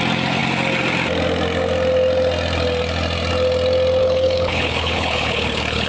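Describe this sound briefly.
Massey Ferguson tractor's diesel engine running steadily under load while pulling a tine cultivator through the soil.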